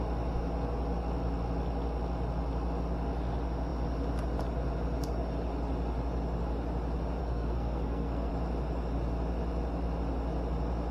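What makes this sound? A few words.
machine hum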